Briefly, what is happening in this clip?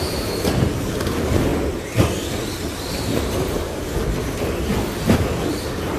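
Several electric short-course RC trucks racing on an indoor carpet track: the whine of their motors rising and falling over continuous tyre noise, with a few sharp knocks as cars land or hit the ramps.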